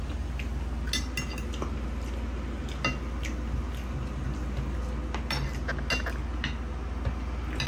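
Metal fork and spoon clinking and scraping against a ceramic dinner plate as food is picked up, a dozen or so light irregular clinks over a steady low hum.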